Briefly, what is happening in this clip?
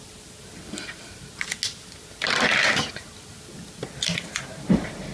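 Small handling sounds on a wooden tabletop: a couple of sharp clicks, a short rustle, more clicks and a soft knock, as a felt-tip pen is capped and put down and small scissors are picked up to cut into a plastic-wrapped cheese slice.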